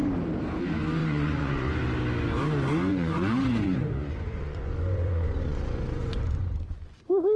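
Snowmobile engine running under way, its pitch rising and falling repeatedly as the throttle is worked, then easing off and dying away near the end. It is followed by a brief loud call that rises and then falls in pitch.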